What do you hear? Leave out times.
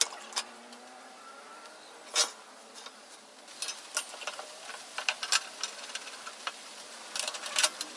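Scattered metallic clicks, taps and knocks as steel bar clamps are slid on and tightened and sheet-metal panels are handled.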